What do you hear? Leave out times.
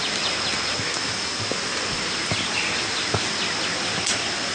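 Rainforest ambience.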